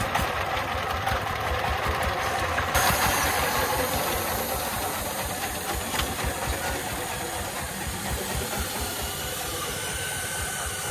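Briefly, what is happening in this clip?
A công nông three-wheeled dump truck's 24-horsepower single-cylinder diesel engine runs with a rapid, even beat while the hydraulic ram tips the bed to dump its load.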